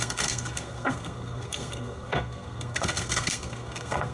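A series of about eight short, sharp clicks and taps at irregular intervals, the loudest about two seconds in, over a faint steady hum.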